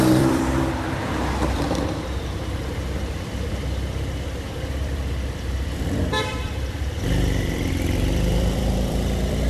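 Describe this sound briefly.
Porsche 911 twin-turbo flat-six engines accelerating away.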